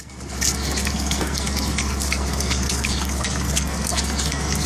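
Boxer dog lapping water from a plastic bag in quick, wet, irregular laps, starting about half a second in. The laps sound over water poured from a plastic bottle and a steady low hum.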